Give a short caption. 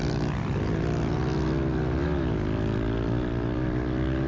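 Pitbike engines, small single-cylinder four-strokes, revving up and down continuously, their pitch rising and falling with throttle and gear changes as the bikes ride the track.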